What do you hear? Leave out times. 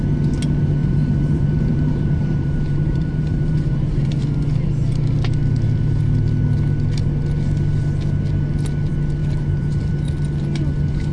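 Jet airliner's engines heard from inside the cabin while taxiing after landing: a steady low drone with a thin, steady high whine above it.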